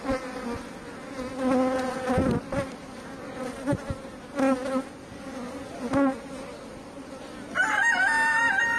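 Honeybees buzzing around an opened hive as a brood frame is lifted out: a pitched hum that swells and fades, with a few light knocks from the wooden frame. Near the end a loud, long call rises and then holds for over a second.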